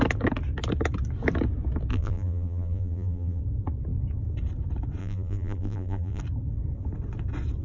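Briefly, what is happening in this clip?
African grey parrot crunching an almond in its beak.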